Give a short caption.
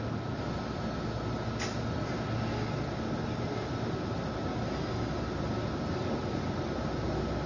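Electric KRL commuter train running, heard from inside the passenger car: a steady rumble with a faint steady whine.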